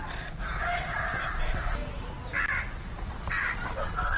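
Crows cawing, short calls about two and a half and three and a half seconds in, with a longer call about a second in and a falling one near the end.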